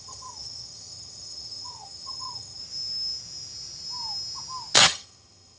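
A single air-rifle shot about five seconds in: one sharp crack, the loudest sound. Before it a bird calls three times, each call a falling note followed by two short notes, over a steady high buzz of insects.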